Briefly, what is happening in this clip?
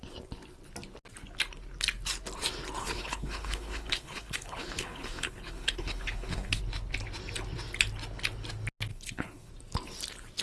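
Close-miked chewing of a mouthful of rice and chicken curry, with many short wet clicks, and the squishing of fingers mixing rice into gravy on the plate.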